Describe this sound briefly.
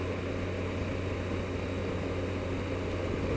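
Triumph Explorer motorcycle's inline-three engine running at a steady pitch, with a constant rush of wind and road noise over it.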